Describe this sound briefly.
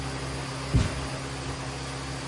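Knocks and clatters as a large MDF board is lifted off a CNC table frame and metal slats are handled.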